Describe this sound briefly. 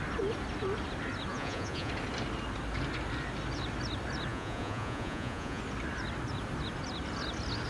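Baya weaver chattering in bursts.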